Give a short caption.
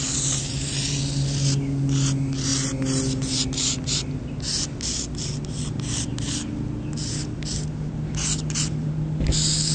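Chalk scraping on pavement in many short strokes as a drawing is sketched.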